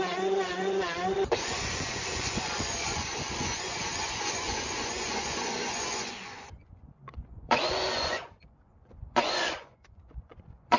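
A thickness planer runs for about two seconds. Then a table saw rips a board for about five seconds with a wavering high whine. After a short gap come three brief runs of a miter saw, each whining up as it starts.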